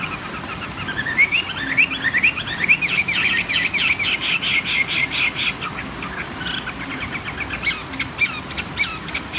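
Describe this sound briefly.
Caged Chinese hwamei (Garrulax canorus), a fighting bird, singing in four long bouts of rapid, varied phrases with short pauses between them. Its owner describes its voice as slightly hoarse.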